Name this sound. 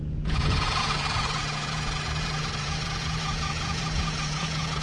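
RC motorcycle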